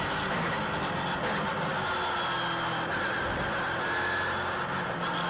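Trans Am race car's engine running hard at race pace under heavy wind and road noise, heard from the hood; its pitch shifts as the car brakes and turns through a corner, and a high whine rises in the second half as it accelerates out.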